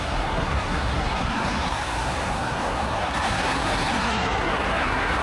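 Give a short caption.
Road traffic noise.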